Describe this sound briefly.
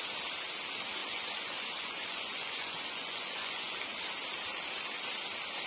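Snowmelt-fed seasonal waterfall splashing over mossy rock ledges: a steady rush of falling water.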